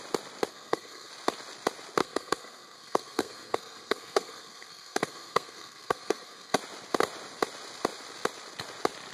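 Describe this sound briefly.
Fireworks going off: a rapid, continuous crackle of many small sharp bangs over a steady hiss.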